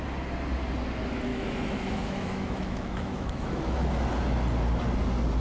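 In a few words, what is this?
traffic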